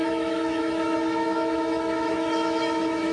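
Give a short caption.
An electric passenger locomotive approaches with wheel and rail noise growing louder.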